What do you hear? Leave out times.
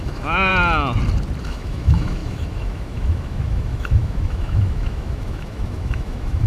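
Paddle strokes in the water and water lapping against a stand-up paddle board.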